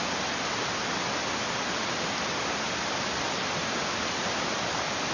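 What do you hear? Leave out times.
Steady rush of river water, an even noise with no breaks or changes.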